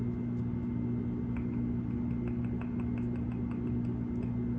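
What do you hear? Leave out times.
A steady low hum.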